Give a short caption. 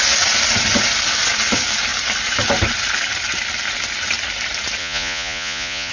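Dark sauce sizzling and bubbling in a hot nonstick frying pan.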